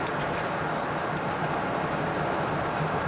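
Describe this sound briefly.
Steady road and engine noise heard inside a moving car's cabin: tyre rumble and engine hum as it drives along a two-lane highway.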